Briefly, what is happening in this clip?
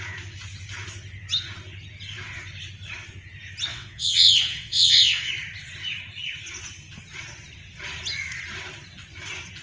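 A flock of mynas chirping and calling as they feed.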